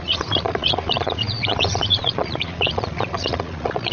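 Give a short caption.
A brood of about a dozen baby chicks peeping constantly, many short high chirps overlapping without a break.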